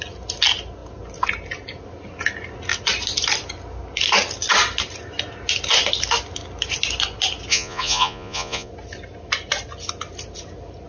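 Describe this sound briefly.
Slime being squished and mixed by hand, giving irregular sticky crackles and small pops.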